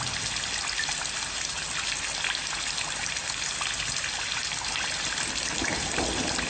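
Rain falling: a steady hiss dotted with the ticks of single drops, with a brief louder thump at the very end.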